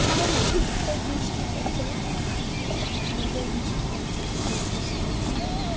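Boondi batter frying in hot oil, a loud hiss that cuts off suddenly about a second in. Then quiet open-air background with faint bird chirps, and near the end a long, high-pitched held call.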